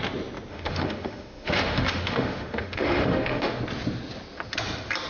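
A string of short clicks, knocks and light thuds from people moving about and handling things.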